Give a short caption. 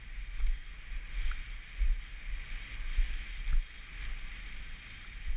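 Mountain bike riding fast down a dirt trail: wind buffets the helmet camera's microphone over the rolling noise of tyres on dirt and leaves, with scattered clicks and rattles from the bike.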